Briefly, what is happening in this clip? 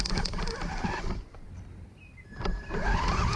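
Traxxas 1/16 Summit RC truck's electric motor and gears whining as it drives through long grass, with a rushing noise of the grass against the body and tyres, heard from a camera mounted on the truck.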